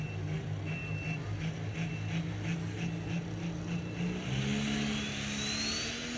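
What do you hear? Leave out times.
Turbocharged diesel pulling tractor running hard.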